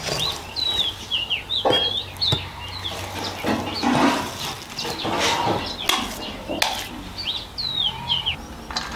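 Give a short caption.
Steel meat cleaver chopping pork into mince on a wooden chopping block.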